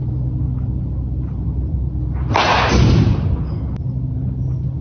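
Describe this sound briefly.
Baseball bat hitting balls off a batting tee.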